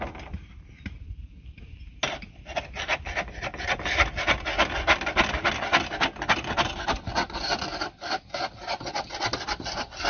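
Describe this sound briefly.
Rapid, repeated scraping strokes, as of something rubbing hard against wood.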